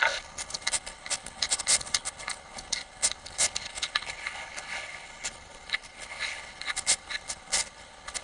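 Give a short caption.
Masking tape being pressed onto and trimmed off cast-iron vice parts by hand: faint rustling and scratching with scattered sharp clicks and taps as the parts are handled on a wooden bench.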